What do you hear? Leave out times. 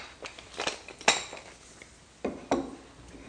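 Wood and tools being handled on a wooden workbench: irregular sharp knocks and clinks in scattered clusters, a thick plank shifted and a wooden handscrew clamp set in place.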